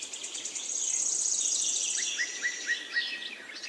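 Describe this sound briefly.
Birds chirping and singing in quick, high trills.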